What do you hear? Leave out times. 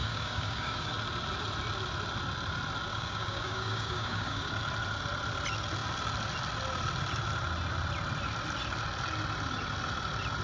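Small geared electric motors of toy model tractors whining steadily as the two tractors strain against each other in a tug-of-war.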